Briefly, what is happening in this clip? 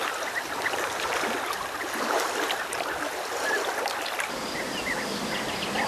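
Water splashing and sloshing as a person wades through a shallow river.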